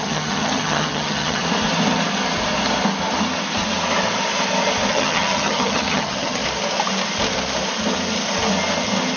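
Small motor-driven coffee huller running steadily, a constant mechanical whir with a rushing hiss, as parchment coffee passes through it and the hulled green beans and husk pour from its chute.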